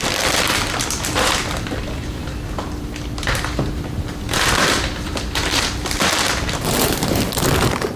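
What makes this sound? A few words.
plastic bag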